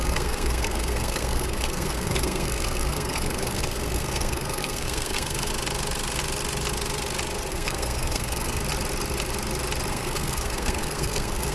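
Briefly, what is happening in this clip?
A steady, engine-like mechanical rumble with a faint regular knocking.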